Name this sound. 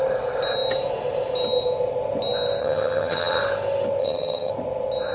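patient monitor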